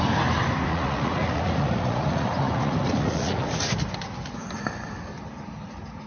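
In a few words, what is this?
vehicle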